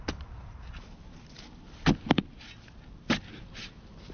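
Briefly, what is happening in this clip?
A long-handled shovel digging a post hole in soil: a handful of sharp, irregular chops and scrapes as the blade is driven into the ground and worked in the hole.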